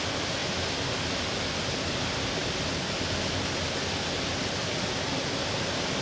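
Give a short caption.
Surf perch frying in melted butter in a pan over a gas camp stove: a steady sizzle with a few faint pops.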